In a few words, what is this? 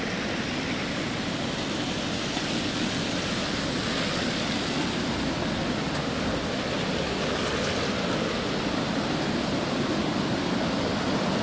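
creek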